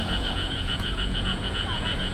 建安里社區公園, Pingzhen Dist., Taoyuan City - in the Park
in the Park, traffic sound, The frog sound, Close to rice fields
Pingzhen District, Taoyuan City, Taiwan, 11 August 2017